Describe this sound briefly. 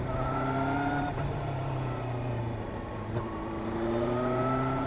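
Suzuki GSR 750's inline-four engine pulling up through the revs and easing off again and again through the bends, its pitch rising and falling, over a steady low rumble of wind on the microphone.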